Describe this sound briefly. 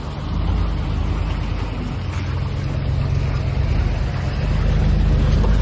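Pickup truck engines running as the trucks wade through deep water on a flooded, muddy trail, with water sloshing around them.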